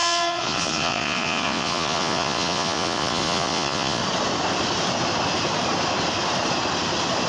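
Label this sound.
train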